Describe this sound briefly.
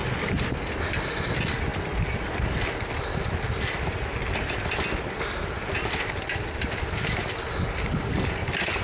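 Wind buffeting the microphone of a camera carried on a moving bicycle, with scattered clicks and rattles from the bike.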